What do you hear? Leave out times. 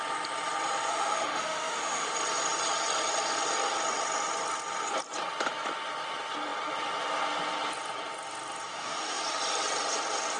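Bench drill press running steadily with a constant whine while a twist bit drills through steel plate, the cutting noise rising and easing as the bit is fed in.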